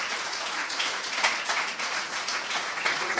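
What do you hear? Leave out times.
Audience applauding a stage performance.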